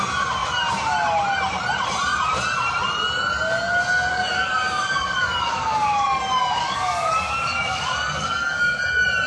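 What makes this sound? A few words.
siren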